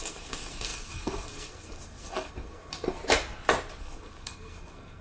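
Plastic shrink-wrap being torn off a sealed Panini Crown Royale card box and the cardboard box being opened: crinkling and rustling with several sharp crackles, the loudest about three seconds in.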